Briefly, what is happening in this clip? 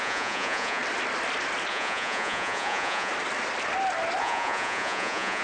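Audience applauding: steady, sustained clapping from a hall full of seated listeners.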